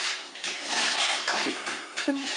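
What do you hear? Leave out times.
German shepherd playing with a hollow tube toy on a vinyl floor: rapid clattering knocks and scrapes of the tube being pushed, batted and dropped, mixed with the dog's scrabbling feet. The clatter comes in busy spells.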